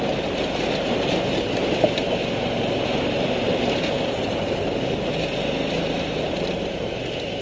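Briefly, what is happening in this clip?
A vehicle engine running steadily at low speed on a loose gravel track.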